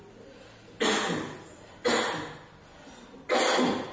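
A person coughing four times, about a second apart, each cough sharp at the start and fading quickly.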